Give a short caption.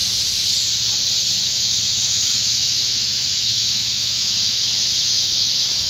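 A huge roosting flock of sparrows chirping all together in the trees, a dense, steady wall of high chatter, with a low hum underneath.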